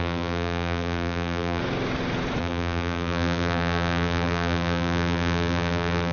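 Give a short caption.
Mountfield petrol lawnmower engine starting and running steadily.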